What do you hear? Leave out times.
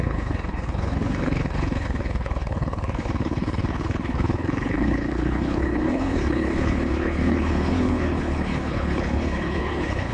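Suzuki motocross bike engine running hard, its pitch rising and falling over and over as the throttle is worked on and off.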